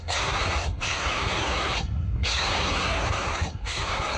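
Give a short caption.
Gravity-feed paint spray gun hissing with compressed air as it sprays paint onto an engine cover. The hiss comes in passes broken by several short pauses.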